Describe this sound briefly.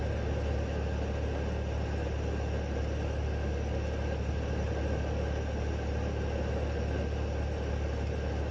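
Pan of ramen broth simmering on a camping stove: a steady hiss with bubbling over a constant low hum that does not change.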